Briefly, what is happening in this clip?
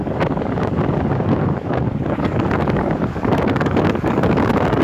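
Loud wind rushing and buffeting the microphone at a moving car's window, over the road noise of the car driving at highway speed.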